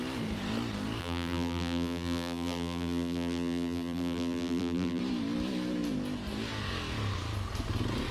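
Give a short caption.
Enduro motorcycle engine revving up and down unevenly as it is ridden.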